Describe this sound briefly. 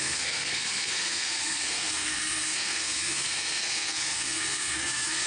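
Kawasaki Versys 1000's inline-four engine pulling hard.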